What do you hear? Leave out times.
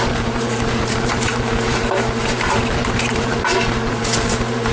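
Crinkling and rustling of crinkly red gift wrap and light knocks of a cardboard box being handled.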